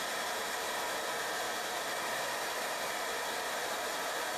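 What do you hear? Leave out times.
Handheld hair dryer blowing steadily at the canvas, an even rush of air from a running fan motor, drying wet acrylic paint.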